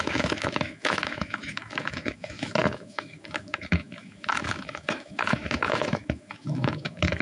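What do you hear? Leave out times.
Blocks of gym chalk crushed and crumbled by hand: an irregular run of dry crunches and crumbling, with a few louder crunches scattered through.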